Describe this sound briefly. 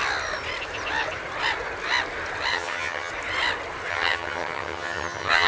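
A flock of waterfowl calling.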